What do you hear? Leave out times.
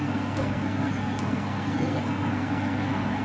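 Steady low mechanical hum of a running kitchen appliance while an omelette cooks in a pan on the hob.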